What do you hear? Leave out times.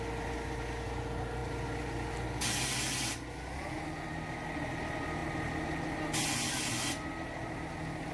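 Crane truck's diesel engine running steadily.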